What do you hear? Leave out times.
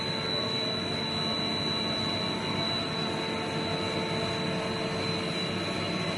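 Large industrial bandsaw cutting through a solid steel block, running steadily with a constant high whine over a mechanical hum.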